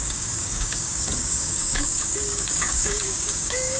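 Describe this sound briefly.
Wind buffeting the microphone over the low rumble of a city bike rolling on rough asphalt, with scattered clicks and rattles from the bike.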